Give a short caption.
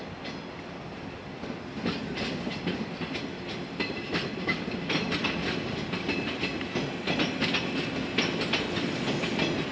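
Two coupled 115-series electric multiple-unit trains running past, their wheels clacking rhythmically over the rail joints.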